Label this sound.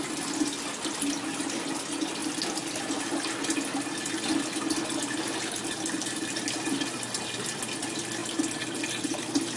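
garden fountain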